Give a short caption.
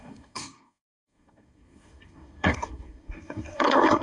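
Knife chopping carrots on a wooden cutting board.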